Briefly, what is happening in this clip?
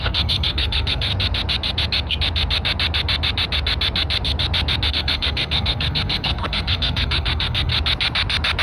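P-SB7 spirit box sweeping FM radio channels at 150 ms a step.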